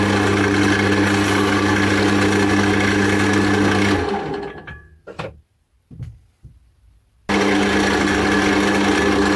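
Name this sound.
wood lathe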